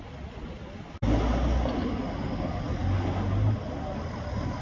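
A truck engine running steadily with a low drone, over street traffic noise; the sound jumps louder about a second in.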